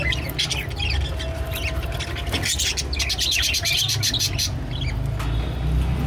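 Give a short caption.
Budgerigars chirping while their beaks click and crunch at water spinach leaves.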